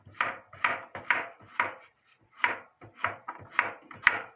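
Kitchen knife slicing a cucumber on a wooden cutting board: a quick, uneven series of chopping knocks, about three a second, as the blade goes through the cucumber onto the wood.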